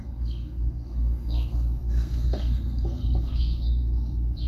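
Bird chirping in the background, short falling chirps about once a second, over a steady low hum, with a few soft knocks of a spoon against the dish as ceviche is served.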